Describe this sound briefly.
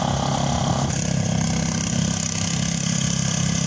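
Small engine-driven rice threshing machine running steadily.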